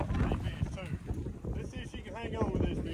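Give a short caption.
Wind buffeting the microphone over a boat on a fast river current, a steady rumble, with indistinct voices breaking in now and then.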